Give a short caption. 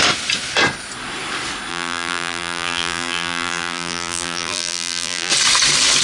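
Food frying in a pan.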